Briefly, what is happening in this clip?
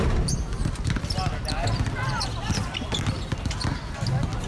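Basketball bouncing and short sharp knocks on a hard court, amid the scattered voices of players and onlookers calling out.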